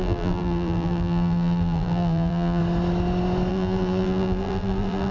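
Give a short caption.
Motorcycle engine running under changing throttle on a winding road, its pitch rising and falling through the bends.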